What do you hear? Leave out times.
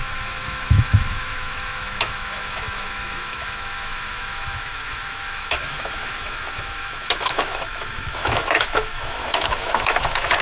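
Panasonic NV-HD635 VHS video recorder's tape mechanism running in rewind with a steady whir and hum, with scattered knocks and clicks.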